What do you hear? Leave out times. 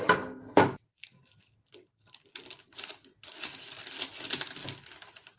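A sheet of brown baking paper being crinkled, creased and folded by hand.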